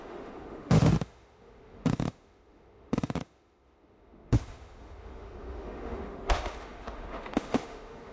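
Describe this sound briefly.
Aerial firework shells bursting.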